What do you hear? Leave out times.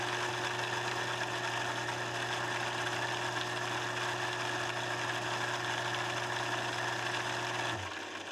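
Overhead drive motor spinning a drilling-frame cutter as it cuts a slot into the side of a wooden tube: a steady machine whine with many tones. The first part plays sped up, so the whine is pitched high.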